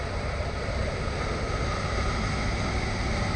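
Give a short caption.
Motorcycle engine running at a steady road speed, heard from on the bike with steady wind rush over the microphone.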